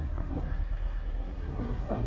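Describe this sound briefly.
Garbage truck's diesel engine revving up and down in slow swells as the truck works, heard from inside its hopper, with a few sharp metal clunks.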